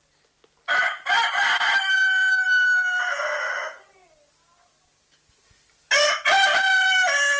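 White rooster crowing twice, about five seconds apart. Each crow is a few short choppy notes followed by a long held note that drops in pitch at the end.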